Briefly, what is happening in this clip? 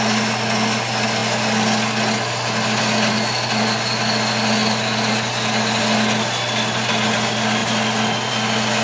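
Horizontal metal-cutting bandsaw running with a steady motor hum.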